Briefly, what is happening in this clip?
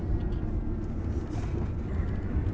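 Engine and road noise of an RV heard from inside its cab as it accelerates up the ramp onto the interstate.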